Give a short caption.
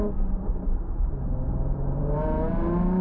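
Nissan 350Z's 3.5-litre V6 heard through a Scorpion un-resonated cat-back exhaust with Y-pipe and high-flow sports cats. It pulls away and accelerates up through the gears, the pitch rising and dropping back at each shift.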